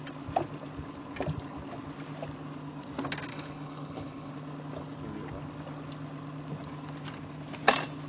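Outboard motor running steadily at trolling speed, with a few sharp knocks over it, the loudest about seven and a half seconds in.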